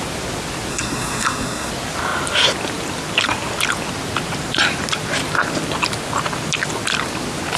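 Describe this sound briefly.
A person chewing the soft flesh of a sugar apple close to the microphone, with quiet, irregular small clicks and smacks of the mouth.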